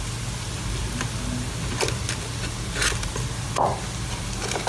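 A few short knocks and clacks of a spatula and chicken pieces against the bowl of a Tefal ActiFry as the pieces are turned over and arranged, the loudest just before four seconds in. A steady low hum runs underneath.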